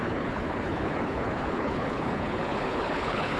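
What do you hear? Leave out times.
Sea surf breaking and washing along the shore, with wind on the microphone.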